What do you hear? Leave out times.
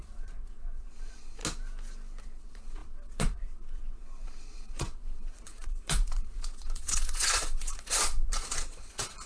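Baseball card pack wrappers being torn open and crinkled in several bouts. Short sharp clicks of cards being handled fall between them.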